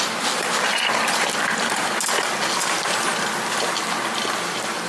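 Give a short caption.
Low background noise of a large exhibition hall.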